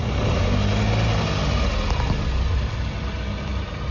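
Tata Nexon SUV's engine running low and steady as the car creeps over the crest of a dirt slope, easing slightly after the first second or so, with a faint click about two seconds in.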